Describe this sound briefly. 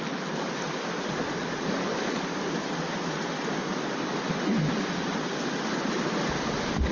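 Whitewater river rapids rushing steadily, heard close at water level from a kayak running them.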